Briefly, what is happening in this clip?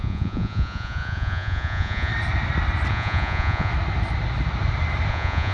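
Qantas twin-engine jet airliner spooling up to takeoff thrust.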